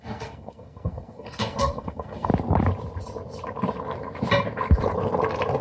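Steel ladle stirring and scraping through simmering mutton karahi in an aluminium pot, with irregular clinks and knocks against the pot. A steady hum joins in about one and a half seconds in.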